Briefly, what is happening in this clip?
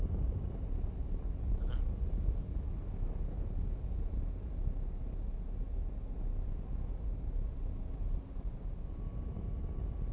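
A Yamaha Tracer 9 GT motorcycle riding at road speed: a steady low rumble of wind and road noise.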